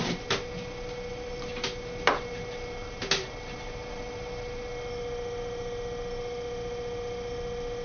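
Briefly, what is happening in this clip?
Electric potter's wheel motor humming steadily while the wheel spins.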